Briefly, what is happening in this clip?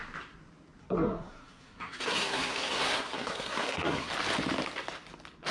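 Crinkly packaging being handled.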